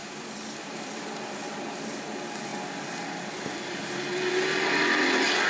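Street traffic noise, a steady rushing that grows louder toward the end, as if a car is drawing near.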